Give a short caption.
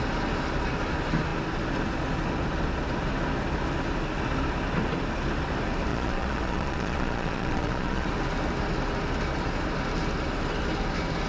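Steady running of heavy diesel earthmoving machinery.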